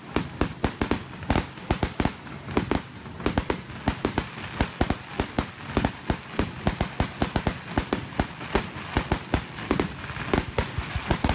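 Fireworks bursting in quick succession: a dense, irregular run of sharp bangs and pops, several a second.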